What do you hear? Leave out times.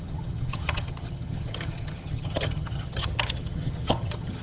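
Great Pyrenees gnawing a bone.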